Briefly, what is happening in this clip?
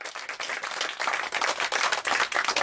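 Audience applause.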